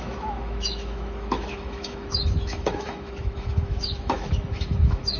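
Tennis balls being struck by rackets during a doubles rally: a series of sharp pops roughly every second and a half. Small birds chirp in short high calls between the hits.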